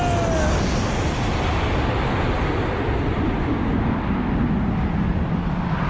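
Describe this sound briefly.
Airliner passing low overhead: a loud, steady engine roar.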